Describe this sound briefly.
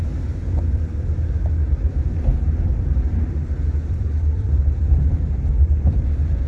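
Car driving, heard from inside the cabin: a steady low road and engine rumble.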